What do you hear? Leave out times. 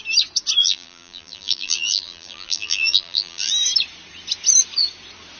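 European goldfinch singing.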